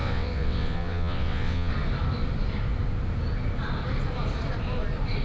Hongkou District, Shanghai - Line 10 (Shanghai Metro)
from Siping Road Station to Tiantong Road Station, Binaural recording, Zoom H6+ Soundman OKM II